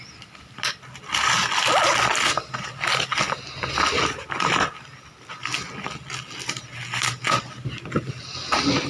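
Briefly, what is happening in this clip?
Clear plastic wrapping on books crinkling and rustling as it is handled.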